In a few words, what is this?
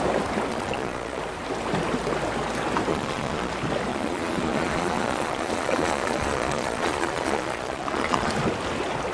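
sea waves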